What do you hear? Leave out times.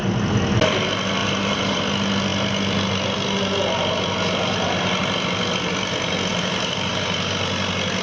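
Antique Farmall tractor engine working hard under load as it pulls the weight sled, a loud steady low engine note.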